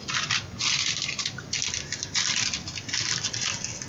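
Small plastic bags of round diamond-painting drills rustling and crinkling as they are handled and sorted, in short irregular bursts.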